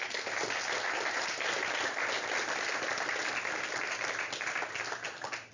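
Audience applauding: dense, steady clapping that dies away just before the end.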